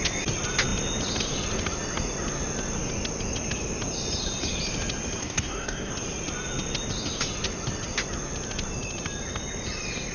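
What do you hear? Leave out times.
Steady high-pitched insect chorus, like crickets.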